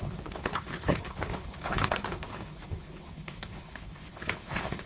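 A cat's claws scrabbling on a hanging fabric shoe organizer as it climbs: a scattered run of soft scratches and rustles, with a few louder scrapes.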